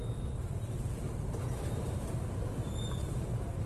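Motorcycle riding at low speed: a steady low engine rumble with road and wind noise.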